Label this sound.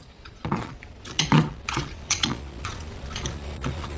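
spoon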